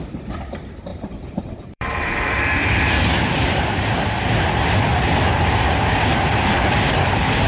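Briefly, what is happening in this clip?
A Class 390 Pendolino electric express train passing close by at speed, a loud, steady rush of wheels and air that cuts in and out abruptly. Before it comes a quieter rattle of a London Underground 1972 Stock train running past, and after it quieter station platform noise.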